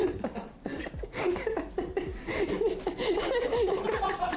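A man laughing hard and helplessly in repeated short pulses, with a brief let-up about a second in, while his shoulder is being worked on.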